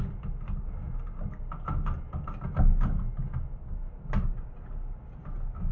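Scattered clicks, taps and knocks from a CRT television circuit board and its wiring being handled, with wires and a small board being worked loose by hand, over a steady low rumble.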